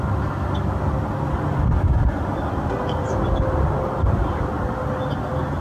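A low, steady background rumble with a few dull low thumps, a cluster about one and a half seconds in and one more about four seconds in. A faint steady hum joins in the second half.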